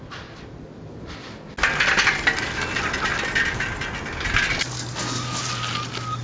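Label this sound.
bicycle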